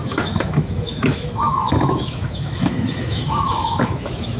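Birds chirping throughout, with a buzzy call repeating about every two seconds. Several sharp metal clicks and knocks, the loudest sounds, as a scooter's exhaust muffler is handled and fitted into place.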